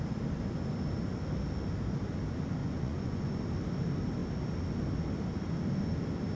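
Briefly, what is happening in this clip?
Steady cabin drone of an ATR 72-600's twin Pratt & Whitney PW127M turboprops and propellers, heard from inside the cockpit during approach. The noise is deep and even, with a thin steady high whine above it.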